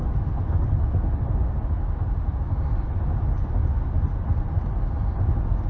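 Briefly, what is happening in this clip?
Steady road and engine noise of a moving car, heard from inside the cabin.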